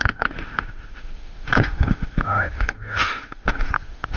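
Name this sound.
bicycle handling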